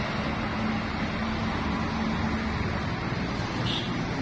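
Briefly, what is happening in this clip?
Diesel buses and other road traffic driving past close by: steady engine and tyre noise, the engine hum shifting in pitch as each bus goes by.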